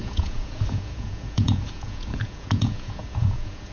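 Two pairs of quick clicks from a computer mouse at a desk, the first pair about one and a half seconds in and the second just under three seconds in. They sit over faint room hiss.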